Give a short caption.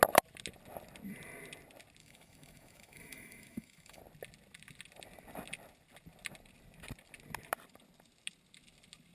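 Muffled underwater noise.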